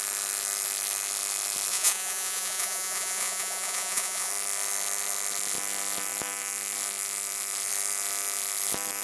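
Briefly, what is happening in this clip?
AC TIG welding arc on aluminium plate, a steady loud electrical buzz at the 100 Hz AC frequency set on the TIG200 AC/DC welder.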